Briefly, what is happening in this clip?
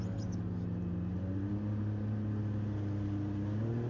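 Yamaha WaveRunner jet ski engine running under way.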